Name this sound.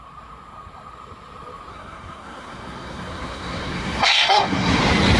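train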